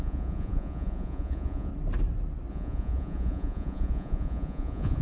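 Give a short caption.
A car driving at expressway speed: steady low tyre and road rumble with engine noise, broken by a few brief knocks.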